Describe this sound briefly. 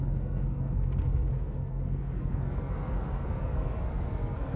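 Car driving on a paved road, heard from inside the cabin.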